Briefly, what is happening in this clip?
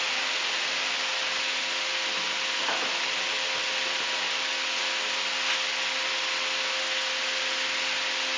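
Steady hiss with a faint steady hum running under it, like workshop machinery running, unchanged throughout.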